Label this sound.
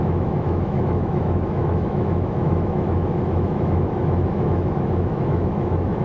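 ship engine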